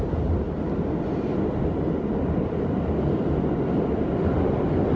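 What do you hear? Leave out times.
New York City subway train running, heard from inside the car.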